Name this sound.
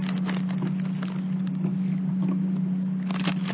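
plastic packet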